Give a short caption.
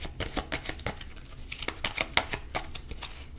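A deck of Kipper fortune-telling cards shuffled by hand, a rapid run of soft flicks and slaps of card on card.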